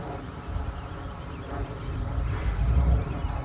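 Low outdoor background rumble that swells and fades, with no distinct event, typical of wind on the microphone or far-off traffic at an open field.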